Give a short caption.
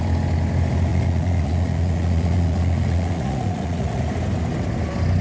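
Inboard diesel engine of an abra water taxi running steadily underway, a loud low hum.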